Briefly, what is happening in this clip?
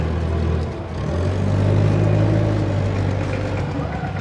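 Fordson Dexta's three-cylinder Perkins diesel engine running on its first start after a revival, as the tractor pulls away.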